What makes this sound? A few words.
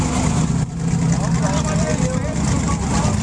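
truck engine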